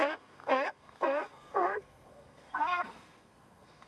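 California sea lions barking: five short, loud, pitched barks, the first four about half a second apart and the last about three seconds in.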